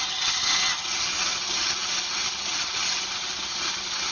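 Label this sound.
belt grinder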